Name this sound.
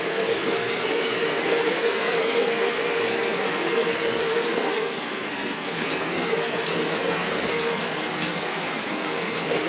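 cat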